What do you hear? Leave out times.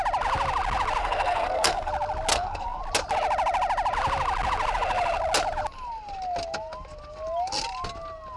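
Police car siren sounding loudly.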